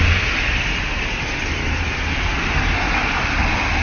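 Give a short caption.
Street traffic on a wet road: passing vehicles' engines rumble under a steady tyre hiss.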